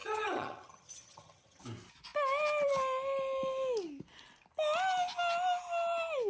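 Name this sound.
dog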